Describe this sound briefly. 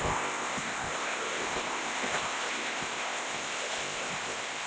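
Steady rush of a swollen, muddy stream and water running down rock at a waterfall, an even noise with no breaks.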